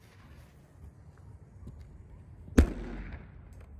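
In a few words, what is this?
firecracker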